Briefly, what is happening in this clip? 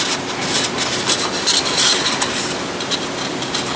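Printed copy paper, an enlarged dollar-bill print, crinkling and rubbing as fingers crease and shape origami folds by hand. It comes in irregular bursts with a few sharper crackles.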